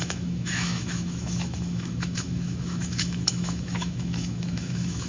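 A hardcover picture book's pages being turned and handled: soft paper rustling about half a second in and scattered light clicks, over a steady low hum.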